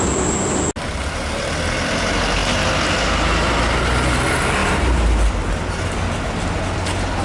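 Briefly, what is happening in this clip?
Cars and trucks moving slowly in a queue, a steady engine rumble.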